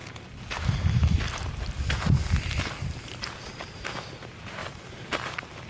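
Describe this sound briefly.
Footsteps crunching on dry gravel and sandy desert ground, irregular steps moving through brush.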